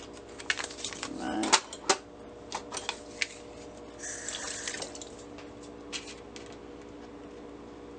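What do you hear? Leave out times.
Clicks and taps against a metal baking pan.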